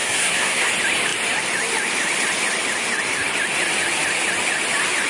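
Steady noise of heavy rain and rushing floodwater, with a car alarm warbling rapidly, several times a second, on top.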